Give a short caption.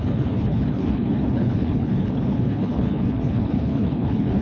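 Steady, even cabin roar of an Embraer 170 airliner in its climb, mostly low in pitch: the engines at climb power and airflow over the fuselage, heard from inside the passenger cabin.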